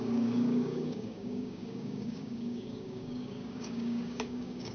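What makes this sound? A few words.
engine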